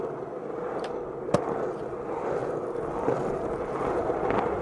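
Skateboard wheels rolling steadily over smooth concrete, with a sharp clack of the board about one and a half seconds in and a few lighter clicks later.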